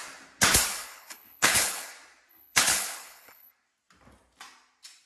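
Pneumatic nail gun firing four times about a second apart, driving nails through a door jamb into the wall framing; each shot rings away briefly. A few faint knocks follow.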